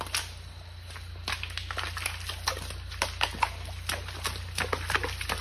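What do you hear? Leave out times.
Horse's hooves clacking on loose creek stones and splashing into shallow water as it walks off.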